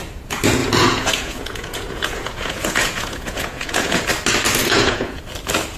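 Plastic packaging bag of a diamond-painting toolkit crinkling as it is handled and tools are pulled out of it, in irregular faint crackles with louder bursts about half a second in and again about four and a half seconds in.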